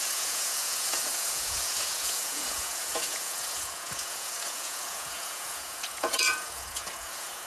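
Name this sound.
frying oil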